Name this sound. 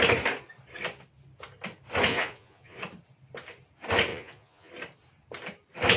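scooter kick-starter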